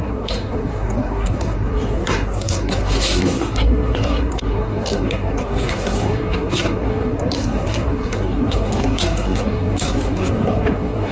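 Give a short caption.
Close-miked chewing of grilled chicken: soft wet mouth sounds with many short clicks as pieces of meat are bitten and chewed.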